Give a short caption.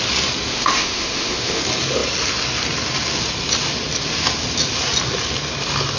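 Rice and chopped vegetables sizzling in a hot metal pot while being stirred with a plastic spoon.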